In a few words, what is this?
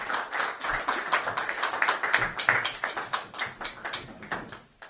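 applause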